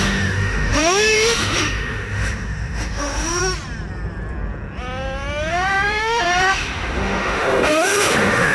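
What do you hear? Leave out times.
The small two-stroke nitro engine of a Traxxas Revo 3.3 RC monster truck, fitted with an OS Max carburetor, revving hard again and again.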